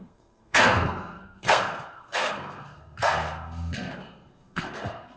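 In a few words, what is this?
thuds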